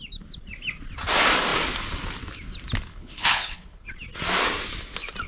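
Chickens giving short, high chirps in quick succession, then three bursts of dry rustling: a long one about a second in, a short one near the middle and another toward the end.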